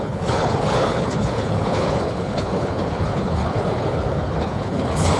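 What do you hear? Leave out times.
Freight train of autorack cars rolling past: a steady rumble of steel wheels on rail, broken several times by brief, sharp wheel sounds.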